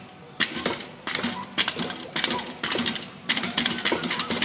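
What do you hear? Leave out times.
Padded mallet hitting the pop-up heads of a whack-a-mole arcade game.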